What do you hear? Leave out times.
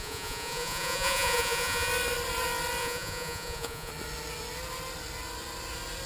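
HK 250 quadcopter's four electric motors and propellers whining in a low hover, the pitch wavering up and down as the throttle is worked.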